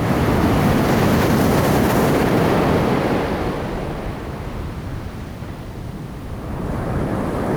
椰油村, Koto island - sound of the waves
In the beach, Sound of the waves
Zoom H2n MS +XY
Taitung County, Taiwan, 28 October 2014